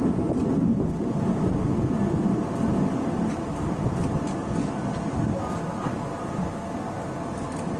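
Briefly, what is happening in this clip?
Jet noise from Blue Angels F/A-18 Super Hornets, twin General Electric F414 turbofans, passing in formation.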